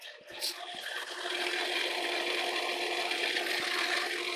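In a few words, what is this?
milling cutter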